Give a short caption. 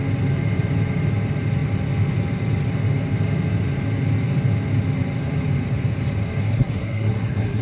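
Claas Axion 850 tractor's six-cylinder diesel engine running steadily under load while it pulls a Kuhn Varimaster reversible plough through the soil.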